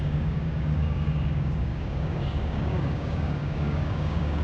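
Street traffic: a steady low engine drone from motor vehicles running close by, under a general background of city noise.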